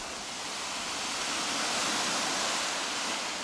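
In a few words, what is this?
surf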